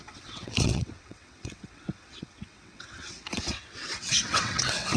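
Handling noise from a phone held close to the microphone: a loud thump about a second in, then scattered clicks and a stretch of rustling.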